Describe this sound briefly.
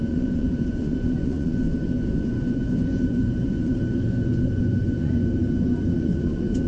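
Inside the cabin of a Boeing 737-700 taxiing after landing: the CFM56-7B engines running near idle give a steady hum and whine with several constant tones over a low rumble.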